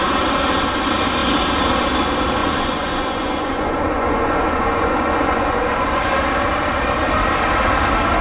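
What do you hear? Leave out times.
Boeing 787-9 Dreamliner's Rolls-Royce Trent 1000 turbofans running as the jet taxies onto the runway, a steady whine of engine tones over a rumble.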